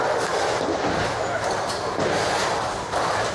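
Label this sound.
crowd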